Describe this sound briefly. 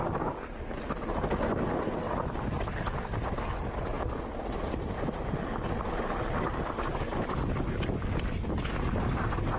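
Wind buffeting an action camera's microphone while a mountain bike is ridden fast down a trail, with a constant clatter of the bike and its tyres over rough ground.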